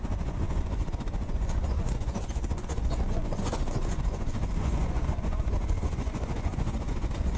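Steady rumble and rattle of a passenger train running at speed, heard from inside the carriage. There is one sharp click about three and a half seconds in.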